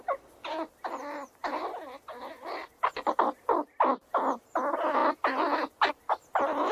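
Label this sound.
squirrel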